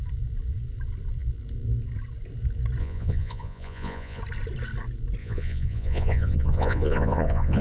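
Swimming pool water heard through a submerged camera: a muffled low rumble with sloshing, turning louder with splashing and bubbling crackles in the last couple of seconds as a swimmer moves close to the camera.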